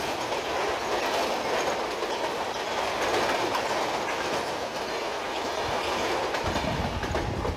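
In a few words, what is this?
train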